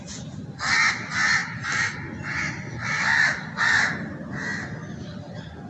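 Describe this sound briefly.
Several crows cawing.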